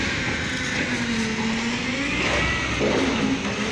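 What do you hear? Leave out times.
An engine humming steadily, its pitch wavering slightly up and down.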